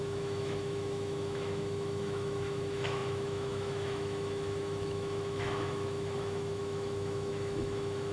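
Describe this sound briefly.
A steady hum holding one clear tone, with a few faint taps scattered through it.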